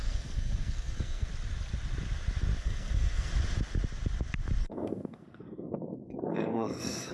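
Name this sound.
cockatoo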